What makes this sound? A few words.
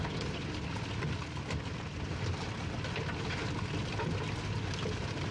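fishing boat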